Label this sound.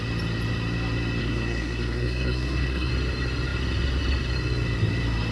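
motorcycle engine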